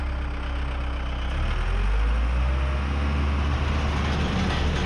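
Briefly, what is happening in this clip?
Diesel engine of a 2005 Ingersoll Rand SD-100D 84-inch single-drum roller running steadily with a heavy low rumble as the machine drives over dirt.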